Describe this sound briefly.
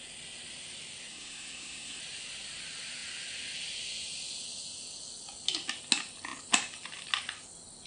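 Carbonated water poured from a plastic bottle over a ball of ice in a tall glass.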